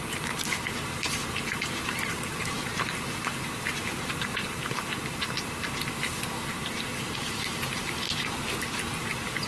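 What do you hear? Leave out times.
A domestic tabby-and-white cat chewing and biting into a whole grilled sardine: irregular sharp clicks and small crunches of its teeth working the fish.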